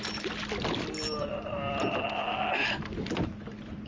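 A hooked crappie being reeled in on a spinning rod and brought aboard: scattered clicks and handling noise, then a sharp knock about three and a half seconds in, over a steady low hum.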